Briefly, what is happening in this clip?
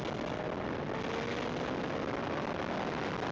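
Loud, steady wind noise buffeting a handlebar-mounted camera's microphone on a moving 1991 Suzuki GSX 750 F Katana. The bike's inline-four engine is faintly heard beneath the wind.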